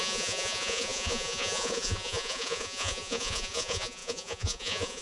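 Spoon stirring and scraping thick grated carrot mixture in a metal pan, with a faint sizzle underneath and many small scrapes and clicks.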